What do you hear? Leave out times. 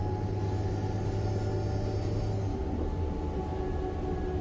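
Inside a 2008 New Flyer C40LFR compressed-natural-gas transit bus under way: engine and driveline running with a whine that climbs slowly in pitch as the bus gathers speed over most of the stretch.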